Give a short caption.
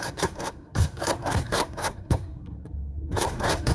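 Nerf N-Strike Elite Rampage pump-action dart blaster being slam-fired.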